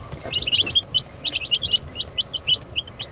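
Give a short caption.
Baby chicks peeping continuously: many short, high chirps in quick, overlapping runs.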